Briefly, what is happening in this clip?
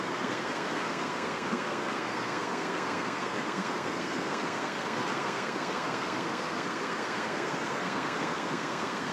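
A river rushing over a shallow, rocky riffle: a steady, even rush of white water.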